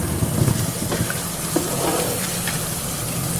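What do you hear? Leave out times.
A spatula stirring spices into a watery lentil-and-grain mixture in an aluminium pot, with soft liquid sloshing over a low steady hum.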